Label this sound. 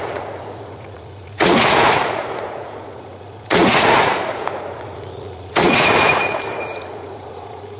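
rifle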